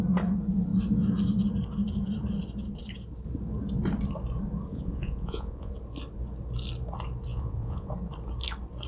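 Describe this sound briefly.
Close-miked chewing of thick-crust cheese pizza.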